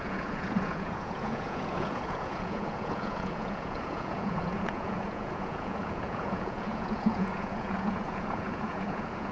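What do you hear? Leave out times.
Mountain stream rushing and splashing over boulders in a steady wash of water noise.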